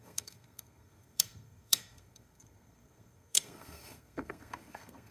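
Small sharp clicks and scraping of a pick working the red locking tab up on the heater control valve's plastic electrical connector. The loudest click comes about one and a half seconds in, and there is a brief scrape a little later.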